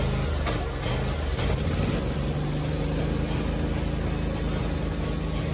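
Fuel-injected Scag V-Ride stand-on mower's engine running, uneven at first, then settling about two seconds in into a steady idle.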